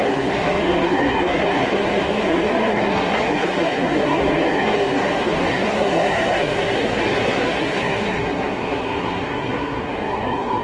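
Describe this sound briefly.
ICE 2 high-speed train moving slowly through the station, its wheels squealing and clattering on the rails.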